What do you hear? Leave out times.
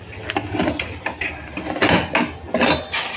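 Stainless steel pot of popped popcorn being handled: irregular clicks and light rattles.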